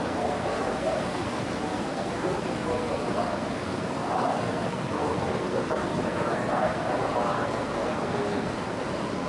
Sound effects > Vehicles
Trials for a Formula 1 race. Recorded away from the track because I don't want to buy a ticket.